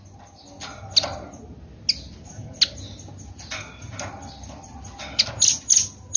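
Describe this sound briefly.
Velvet-fronted nuthatch calling.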